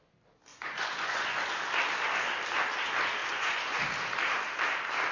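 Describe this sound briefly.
Audience applauding.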